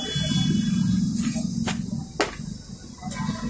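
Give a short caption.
Compressed air hissing from an air hose while a bicycle tyre is inflated.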